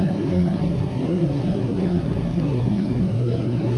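Supermarket background: a steady low mechanical hum with a few held tones, from the open refrigerated meat display cases running.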